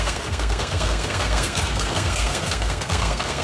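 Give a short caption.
Seed-starting soil poured from a plastic bag over seeds in a plastic crate: the bag crinkles and the soil trickles and rustles steadily.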